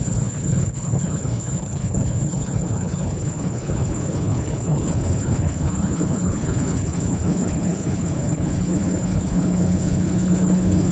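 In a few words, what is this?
engine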